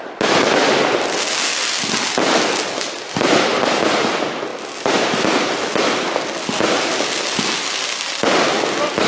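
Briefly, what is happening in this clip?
Fireworks display: many sharp bangs of bursting shells over continuous crackling and hiss from crackling stars.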